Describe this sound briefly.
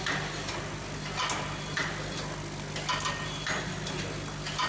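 Cellophane overwrapping machine running.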